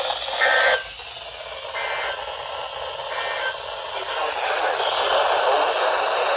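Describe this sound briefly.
Weather radio receivers hissing with static through their small speakers after the weekly test broadcast.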